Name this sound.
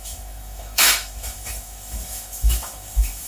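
light switch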